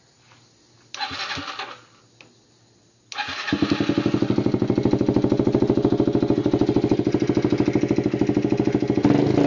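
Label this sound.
dirt bike engine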